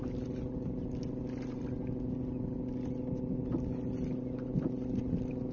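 Small boat engine running steadily at an even pitch, with a few faint clicks and knocks over it.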